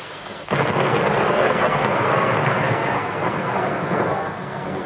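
A sudden thunderclap about half a second in, rumbling on and slowly fading, with a couple of soft clicks before it.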